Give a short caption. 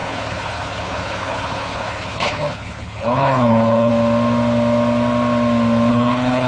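Suzuki Samurai's engine revving hard as it pushes through deep, muddy floodwater.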